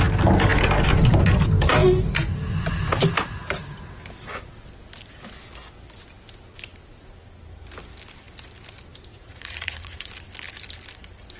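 A loud low drone cuts off abruptly about three seconds in. After it come faint crinkles and small clicks as a foil candy wrapper is handled and unfolded.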